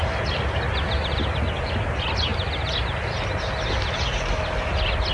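Small birds chirping in quick repeated runs of high notes, over a low steady rumble.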